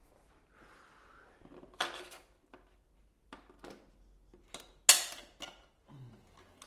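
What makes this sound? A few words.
metal tools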